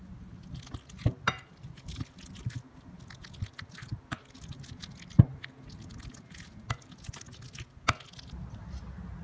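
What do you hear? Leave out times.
Bananas being mashed with a plastic potato masher in a glass bowl: soft, faint squishing with scattered sharp knocks as the masher hits the glass.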